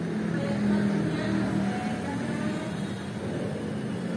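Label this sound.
vehicle engine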